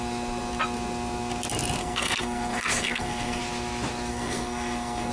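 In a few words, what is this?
circuit board assembly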